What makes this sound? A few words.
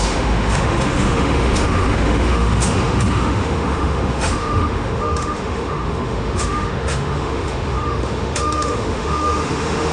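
reversing alarm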